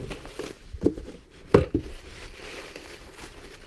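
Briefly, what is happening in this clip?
Cardboard box and plastic packaging handled while a harmonic dampener is unpacked.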